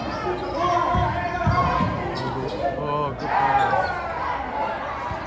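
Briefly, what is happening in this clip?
Basketball dribbled on a hardwood gym floor, the bounces echoing in the large hall, amid players and spectators calling out throughout.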